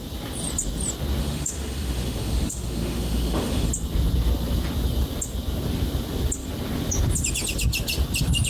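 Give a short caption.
Canário-do-sertão chick calling from its bamboo nest: many short, high chirps.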